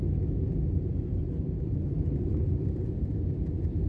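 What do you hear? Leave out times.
Steady low rumble of airliner cabin noise in flight, heard from inside the cabin at a window seat.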